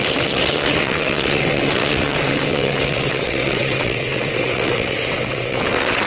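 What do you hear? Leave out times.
Snowmobile engine running under way through deep snow, the pitch shifting with the throttle.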